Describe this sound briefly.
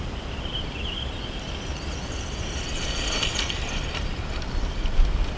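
Arrma Senton 4x4 brushed RC short course truck on a 2S LiPo: the electric motor and drivetrain whine.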